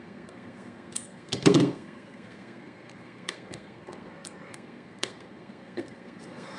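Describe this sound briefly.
Small clicks and taps of Allen keys and small marker parts being handled on a workbench while a paintball marker's breech eyes are taken apart.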